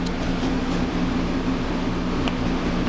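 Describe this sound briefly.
Steady mechanical hum with a rushing noise under it, like a room fan or air conditioner running, with a few faint light clicks.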